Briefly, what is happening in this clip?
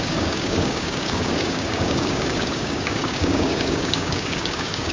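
Heavy rain pouring steadily onto the ground and leaves during a summer thunderstorm. Rolls of thunder rumble through it several times.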